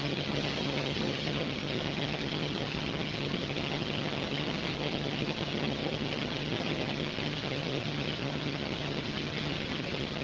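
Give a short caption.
Steady wind rush buffeting the microphone of a 2003 Harley-Davidson V-Rod motorcycle under way, with engine and road noise underneath. It holds at an even level throughout, with no rise or fall in speed.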